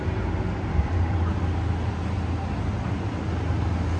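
Wind rumbling on the phone's microphone over a steady outdoor hiss, with one brief bump about a second in.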